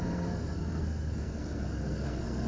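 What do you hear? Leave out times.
Motorcycle engine running steadily at low road speed.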